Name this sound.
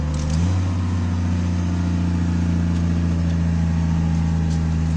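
truck engine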